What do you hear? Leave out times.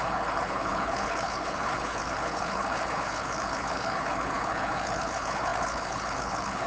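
Vertical milling machine running steadily.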